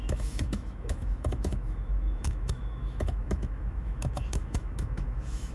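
Typing on a computer keyboard: an irregular run of key clicks, some in quick pairs, as a terminal command is entered.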